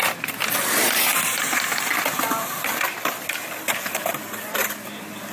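Skateboard wheels rolling on concrete, with repeated sharp clacks and knocks of boards landing and hitting the concrete.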